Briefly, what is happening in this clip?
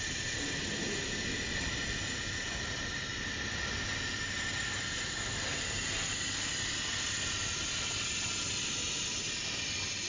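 A long freight train's cars (tank cars, boxcars and a covered hopper) rolling past close by: a steady rumble and clatter of steel wheels on the rails, with a steady high hiss over it.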